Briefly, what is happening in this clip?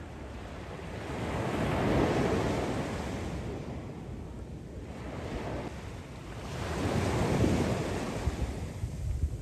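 Small sea waves breaking and washing up a sandy beach.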